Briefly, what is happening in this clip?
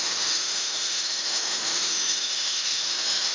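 4-inch angle grinder with a diamond blade cutting up into a granite countertop slab from underneath. The motor runs steadily with a constant whine under the cutting noise.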